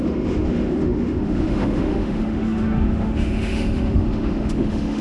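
Wind buffeting the microphone, with a steady motor hum underneath that drops in pitch about two seconds in.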